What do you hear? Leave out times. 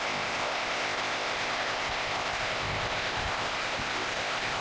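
Steady rush of water splashing down in a large stone public fountain, the Fontaine Saint-Sulpice, with a constant level throughout.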